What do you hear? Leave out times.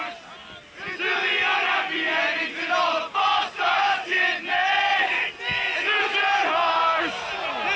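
A crowd of many voices shouting together in short rhythmic bursts, a gang-vocal chant or sing-along with no instruments heard.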